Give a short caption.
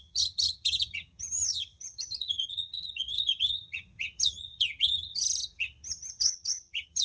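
Orange-headed thrush singing loudly.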